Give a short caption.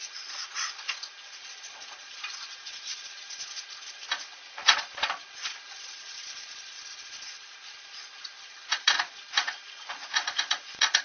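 A cloth rag rubbing and wiping over the cast-iron arm of a Singer 29K33 cobbler's sewing machine.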